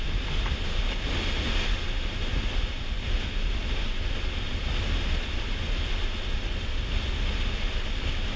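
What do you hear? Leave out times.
Air rushing through the open bomb bay of a Tu-22M3 bomber in flight: a deep, steady rumble with hiss.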